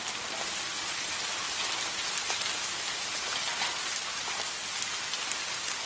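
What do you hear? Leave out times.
Steady rain, an even hiss with many individual drops ticking through it.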